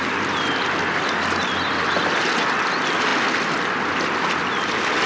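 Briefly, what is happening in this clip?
Shallow river water running steadily over stones and through a riffle.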